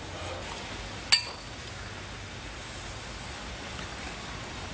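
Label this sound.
traffic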